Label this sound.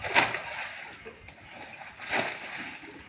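water splash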